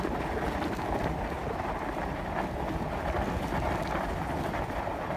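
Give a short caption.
Bicycle tyres rolling over a snow-covered trail: a steady rolling rumble with no breaks.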